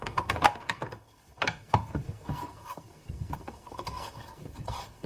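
The plastic side cover of a Dedra DED8701 electric chainsaw being pressed on and its red knob turned onto the threaded stud: a run of irregular plastic clicks and knocks with scraping rubs between them.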